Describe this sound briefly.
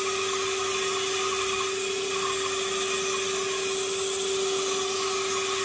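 Band saw running and cutting through log sections and a bark-edged wood slab: a steady hum with the blade rasping through the wood. The sound shifts abruptly a few times between cuts.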